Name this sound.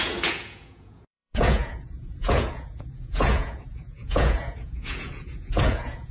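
banging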